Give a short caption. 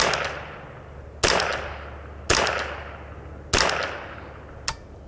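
Kidd 10/22 semi-automatic rifle firing .22 LR Norma Tac-22.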